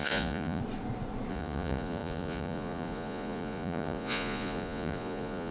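Two sharp clicks a third of a second apart at the start, from items being handled in a kitchen, then low steady room noise with a brief hiss about four seconds in.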